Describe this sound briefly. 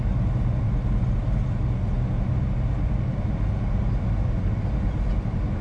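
Steady low engine and road drone heard inside the cab of a truck cruising at speed.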